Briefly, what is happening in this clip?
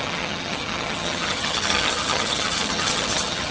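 Small belt-driven metal lathe running while a cutting tool turns a groove into the side of a roller die for a tube roller: steady machining noise with a regular low pulse.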